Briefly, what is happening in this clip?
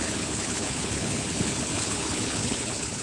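Tractor's diesel engine running steadily, driving a tube-well pump through its PTO shaft, with water gushing from the pump's discharge pipes into a basin.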